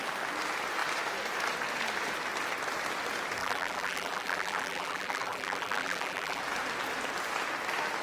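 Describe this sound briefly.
An audience applauding steadily: dense, even clapping.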